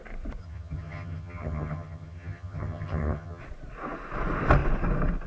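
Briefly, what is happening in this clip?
Canoe moving on a lake: water splashing and lapping at the hull in uneven swells, over a low rumble of wind on the camera microphone, with a few sharp knocks.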